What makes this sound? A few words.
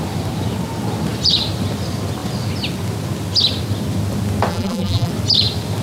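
bird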